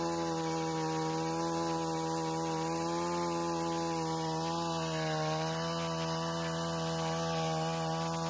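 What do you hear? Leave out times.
Husqvarna 450 Rancher chainsaw with a 50 cc two-stroke engine, revved a few times.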